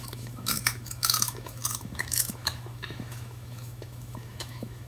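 Spicy chips crunched and chewed close to the microphone: a quick run of crunches in the first half, thinning to scattered ones toward the end.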